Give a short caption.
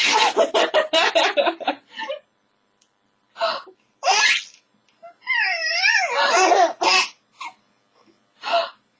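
Five-month-old baby laughing in bursts separated by short pauses.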